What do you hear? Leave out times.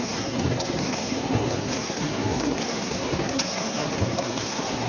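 Curioni 2800NT inline carton machine running, its servo-driven stitching section and output stacker making a continuous rapid mechanical clatter. A steady high whine runs through it.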